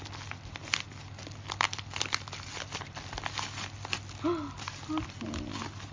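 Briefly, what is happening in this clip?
Thin plastic packaging crinkling and rustling as it is unwrapped and handled, with many sharp crackles over a low steady hum.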